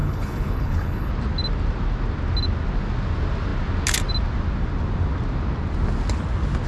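Sony A7C camera: two short high focus-confirmation beeps about a second apart, then one sharp shutter click about four seconds in, followed by another beep. A steady low city traffic rumble runs underneath.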